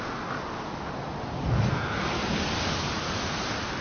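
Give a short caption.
Waves surging and crashing with wind.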